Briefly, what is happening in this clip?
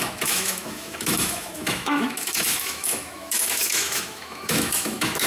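Metal door locks and a lever handle being worked by hand: a run of sharp, irregular clicks and clacks as the thumb-turn locks and latch are turned, some with a brief metallic ring.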